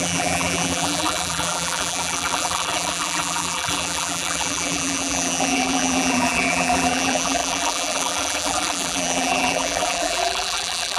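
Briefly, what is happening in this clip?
Worx WG305.1 14-inch corded electric chainsaw running continuously as it cuts straight down through a rotten stump. Its motor pitch dips and recovers several times as the chain bites into the wood.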